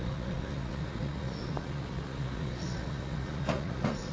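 Outdoor unit of a Panasonic split air conditioner running, a steady machine hum, with two short clicks near the end. The technician judges the unit short of R22 refrigerant.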